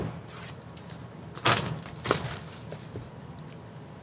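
Cardboard trading-card boxes being handled and set down on a table: a few soft knocks and scrapes, the loudest a little under two seconds in.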